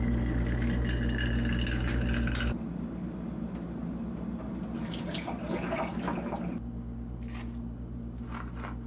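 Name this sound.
pouring water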